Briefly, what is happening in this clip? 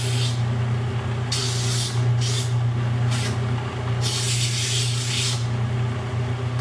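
A 1-inch vertical strip sander's motor runs with a steady hum, and there are several short bursts of sanding hiss as a small glued wooden spring and metal rub plate is pressed against the belt.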